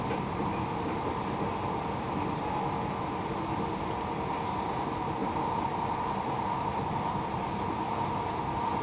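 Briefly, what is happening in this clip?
Steady running noise of a passenger train heard from inside the carriage: an even rumble with a constant mid-pitched hum and a few faint ticks from the wheels on the rails.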